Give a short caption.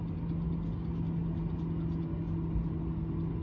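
Cabin noise of a Boeing 737-900ER taxiing, its CFM56-7B engines at idle thrust under a steady rumble of airframe and wheels.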